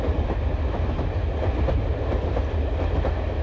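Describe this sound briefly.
Passenger train running on the rails, heard from inside the carriage.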